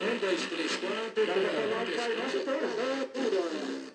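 A man's voice, captured by a delay pedal used as a sampler, replayed over and over with a radio-like sound, cutting off at the end.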